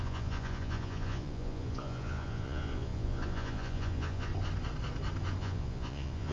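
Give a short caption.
Watercolour brush dabbing and scratching on paper in quick little strokes, faint, in two spells of rapid ticks. A steady low hum runs beneath.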